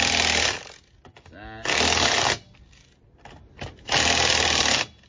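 Milwaukee cordless impact wrench hammering in three short bursts, each under a second, as it runs the truck's wheel lug nuts down tight one after another.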